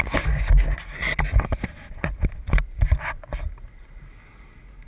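Handling noise from a small camera being moved and set in place: a run of knocks and bumps with rumbling on the microphone, stopping about four seconds in, after which only a faint steady background remains.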